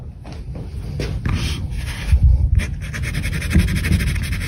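Pastel pencil scratching on watercolor paper, first in a few short strokes, then in rapid back-and-forth scribbling from about two and a half seconds in. A dull thump is heard about halfway through.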